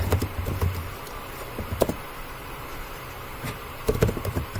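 Typing on a computer keyboard: scattered short keystrokes, with a quick cluster of clicks about four seconds in.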